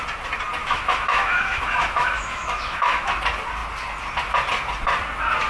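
Chickens clucking: short, sharp clucks at irregular intervals over faint farmyard background noise.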